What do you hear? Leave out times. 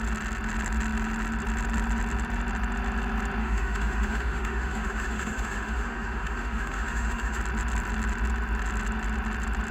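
Vehicle driving on a gravel road: a steady engine hum over a constant low rumble from the tyres and road, unchanging throughout.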